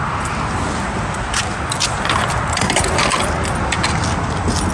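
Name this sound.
keys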